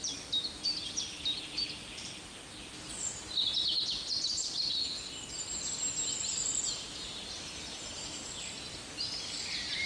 Soundscapes > Nature
20250418 10h37-12h00 - Gergueil forest chemin de boeuf
Subject : One of a few recordings from 10h37 on Friday 2025 04 18, to 03h00 the Saturday. Date YMD : 2025 04 18 Location : Gergueil France. "Chemin de boeuf". GPS = 47.23807497866109, 4.801344050359528 ish. Hardware : Zoom H2n MS mode (decoded in post) Added wind-cover. Weather : Half cloudy, little to no wind until late evening where a small breeze picked up. Processing : Trimmed and Normalized in Audacity.
ambiance, ambience, Cote-dor, Forest, nature